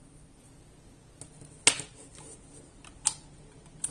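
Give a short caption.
Scattered short, sharp clicks and knocks of hard plastic being handled as a USB cable is plugged into a charger and a small rechargeable flashlight.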